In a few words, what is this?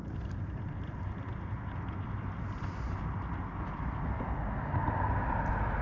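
vehicle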